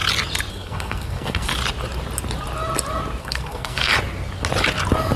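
Close-up eating sounds: a person chewing meatballs, with a metal spoon and fork clicking against a plastic plate now and then.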